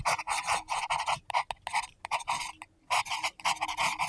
Sound effects > Objects / House appliances
Fountainpen Write 1 Texture
Writing on notebook paper with an ink fountain pen, recorded with an AKG C414 XLII microphone.